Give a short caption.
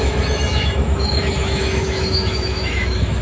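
Freight train of covered wagons behind an Indian Railways diesel locomotive passing close by.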